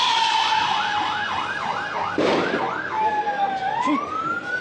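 Emergency vehicle siren in a fast yelp, about four sweeps a second, switching about three seconds in to a slow rising and falling wail. One sharp bang cuts across it about halfway through.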